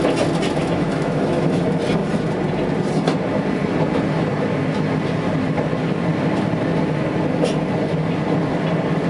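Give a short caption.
Tatra T3S tram running at steady speed, heard from the driver's cab: a continuous rumble of wheels on rails with a steady low hum, and a few sharp clicks over the track.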